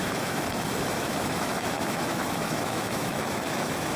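Onions, mushrooms and tomatoes sizzling in a pan on a gas camping stove: a steady, even hiss.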